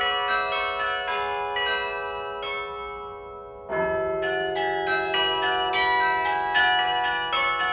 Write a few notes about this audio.
Église St-Christophe - Tourcoing, Carillon, Maitre carillonneur : Mr Michel Goddefroy